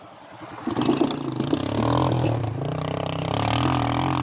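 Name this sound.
ATV engine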